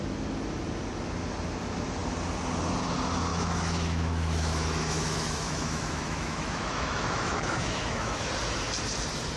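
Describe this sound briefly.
Road traffic passing.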